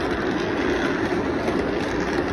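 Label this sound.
model train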